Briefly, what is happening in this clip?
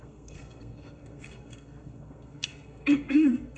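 A person chewing bites of juicy watermelon, with faint, scattered wet mouth clicks.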